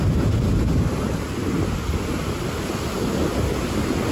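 Heavy surf breaking on a beach, with wind on the microphone: a steady low rumbling noise that eases a little in the middle.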